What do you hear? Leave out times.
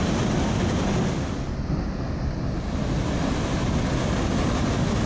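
Steady rushing of Tarawera Falls, a large waterfall pouring from a cliff face and cascading over boulders.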